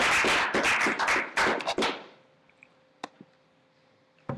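Audience applauding, dense clapping that dies away about two seconds in. After it, a quiet room with a couple of short knocks.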